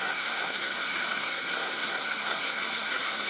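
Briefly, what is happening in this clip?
Fast-flowing river water rushing steadily, a constant even hiss with no breaks.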